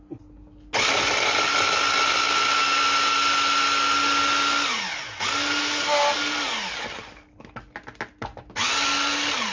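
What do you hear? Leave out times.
Stick blender's chopper attachment running, chopping red onions.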